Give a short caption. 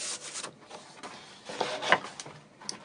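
Sheets of paper and cardstock being handled and slid across a scoring board.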